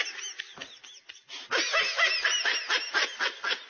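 High-pitched snickering laughter: faint at first, then from about halfway in a fast, even string of short laughs, about seven a second.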